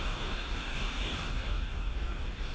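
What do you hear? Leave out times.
Small ocean waves breaking and washing up a sandy beach, a steady rush, with wind rumbling on the microphone.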